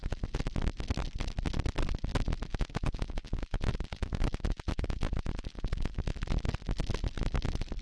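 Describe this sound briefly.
Harsh noise wall: a loud, dense, unchanging wall of distorted static across the whole range, heaviest in the lows, with a constant fine crackle.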